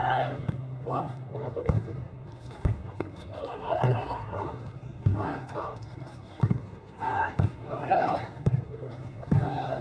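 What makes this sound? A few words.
volleyball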